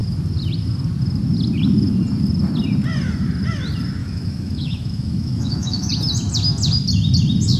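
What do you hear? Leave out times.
Yard ambience: songbirds chirping, in two busy flurries of rapid calls, over a steady high-pitched hum and a low background rumble.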